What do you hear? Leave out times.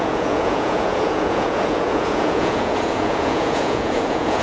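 Inside a Bombardier R179 subway car in motion: steady rumble of the wheels on the rails and running gear, with occasional faint clicks at rail joints.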